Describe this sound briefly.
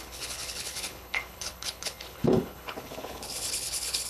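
Small wire brush scrubbing the steel parts of an AR-15 bolt carrier group wet with carbon solvent, in quick scratchy strokes.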